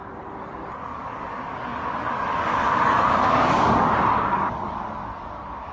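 A road vehicle passing by: tyre and engine noise builds to a peak about three and a half seconds in, then fades away.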